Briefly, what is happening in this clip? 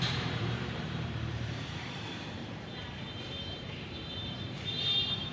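Road traffic running past.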